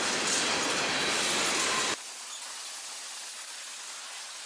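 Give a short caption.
Freight cars of a Canadian National train rolling past close by, the wheels rumbling and clattering on the rails.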